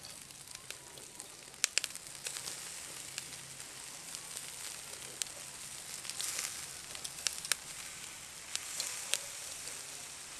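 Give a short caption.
Beef steaks sizzling on a wire grill over charcoal, with frequent sharp pops and crackles over a steady hiss.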